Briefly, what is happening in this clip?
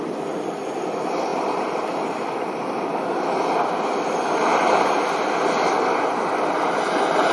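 Fast patrol boat passing close.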